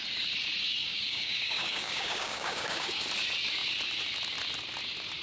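Night-forest film ambience: a steady high hiss-like chirring, with faint rustling, like wings flapping, in the middle.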